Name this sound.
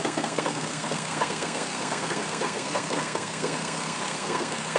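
car engine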